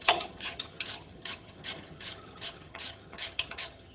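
Hand socket ratchet clicking in a steady rhythm, about two to three clicks a second, as it is worked back and forth to run in a transfer case mounting bolt.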